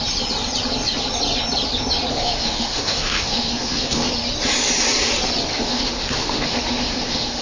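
Birds chirping steadily in rapid, overlapping calls, with a short rustling hiss about five seconds in.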